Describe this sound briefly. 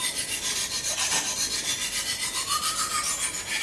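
A 400-grit stone on a clamp-guided angle sharpening kit scrubbing along the edge of a large steak knife at about 25 degrees.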